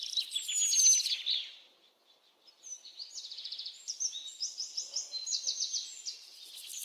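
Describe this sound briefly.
Songbirds singing over a steady high-pitched insect chorus.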